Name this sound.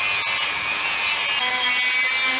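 rotary tool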